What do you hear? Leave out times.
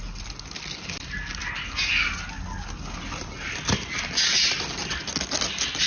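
Budgerigars moving through a flower bouquet: faint rustling of petals, leaves and stems.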